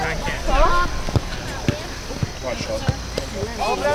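Voices of spectators and players calling out at a youth soccer match, with a few short sharp knocks scattered through.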